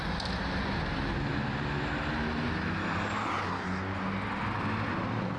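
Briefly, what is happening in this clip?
Cars driving past one after another with their engines running and revving up as they pull away.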